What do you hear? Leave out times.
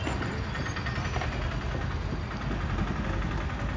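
Steady street traffic rumble.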